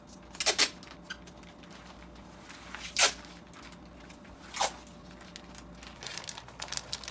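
Packing tape ripped off the roll in three loud rips, about a half, three and four and a half seconds in, with light crinkling of plastic sheeting between them.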